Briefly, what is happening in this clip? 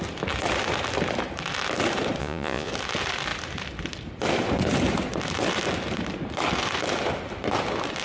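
Fireworks going off in a rapid, irregular string of bangs and crackling pops, with a few deeper, louder booms among them.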